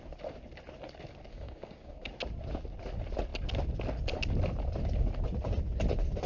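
Hoofbeats of a ridden horse cantering over a muddy track, heard from the saddle as uneven thuds over a low rumble. The hoofbeats and rumble grow louder about two seconds in.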